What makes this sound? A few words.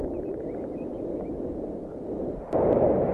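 wind noise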